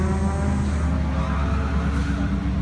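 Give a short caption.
Supercharged 5.4 L V8 of a Ford SVT Lightning pickup launching hard down a drag strip.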